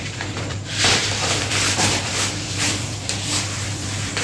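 Cloth wiping a whiteboard, a faint rubbing swish repeated in strokes about twice a second, starting about a second in.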